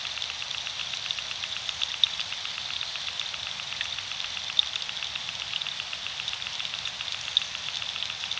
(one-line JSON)
{"title": "Lithuania, river Sventoji hydrophone", "date": "2021-09-11 13:10:00", "description": "Underwater sounds of river Sventoji. Stereo piezo hydrophone.", "latitude": "55.62", "longitude": "25.55", "altitude": "87", "timezone": "Europe/Vilnius"}